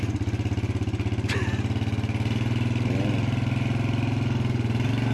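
Quad bike (ATV) engine running at low revs with an even, pulsing chug. It gets a little louder in the second half as the quad climbs a single ramp onto a trailer under load.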